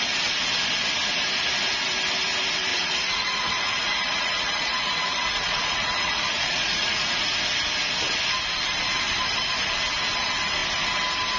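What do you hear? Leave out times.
A sawmill saw running and cutting keruing timber into boards, a steady loud whirring hiss.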